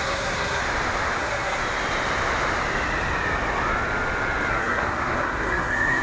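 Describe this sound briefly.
Wind rushing over the onboard microphone of a foam flying wing in flight, with its 2200 kV brushless motor and propeller whining at a steady pitch.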